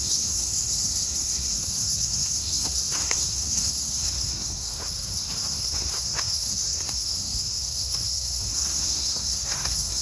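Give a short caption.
Steady high-pitched chorus of night insects such as crickets, over a low background rumble.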